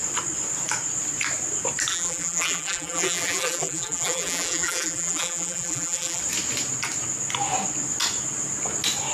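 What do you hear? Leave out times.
Close-up chewing of soft, ripe mango slices: soft wet mouth clicks and smacks at irregular intervals. A steady high-pitched insect trill runs underneath.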